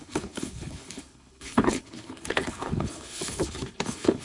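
Glossy paper gift bag rustling and crinkling as hands handle it, in a run of short crackles and taps with a brief lull about one and a half seconds in.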